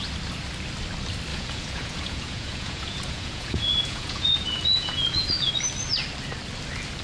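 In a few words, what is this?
bird song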